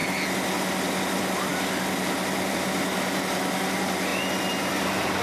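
Carnival ride machinery running with a steady engine-like hum, under a wash of crowd voices.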